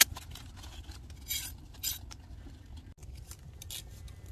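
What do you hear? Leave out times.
Bamboo campfire burning with a low steady rumble, with sharp clicks and clinks over it.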